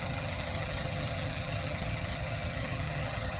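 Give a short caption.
Mazda 6 2.2 Skyactiv-D four-cylinder turbodiesel idling steadily.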